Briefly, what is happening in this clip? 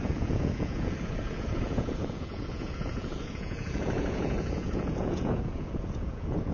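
Motorcycle riding at road speed: steady engine and road noise mixed with wind buffeting the microphone.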